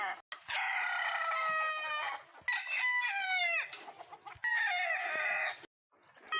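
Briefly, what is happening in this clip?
Several roosters crowing over and over, one crow after another and sometimes overlapping, with short breaks between.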